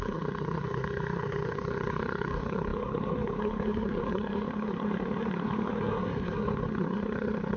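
Motorbike engine running steadily at cruising speed, heard from on the bike, with wind rumbling on the microphone.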